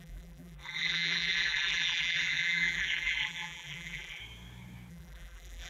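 A person's long audible exhale, starting about half a second in and lasting about three seconds, over a faint steady low hum.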